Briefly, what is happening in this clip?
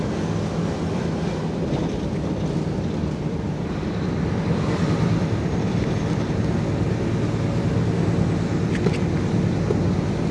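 Mercedes-Benz Actros 1844's V6 diesel engine pulling the loaded truck up a ramp, heard from inside the cab as a steady drone with tyre and road noise.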